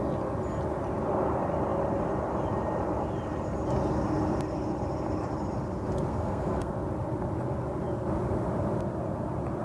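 Wind buffeting the phone's microphone: a steady, uneven low rumble.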